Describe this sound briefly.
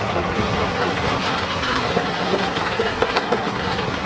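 Volvo EC750E L excavator and A60H articulated hauler at work: heavy diesel engines running steadily under continuous rattling and rumbling.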